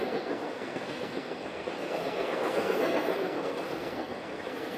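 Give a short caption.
Union Pacific 4014 "Big Boy" steam locomotive sounding its chime whistle.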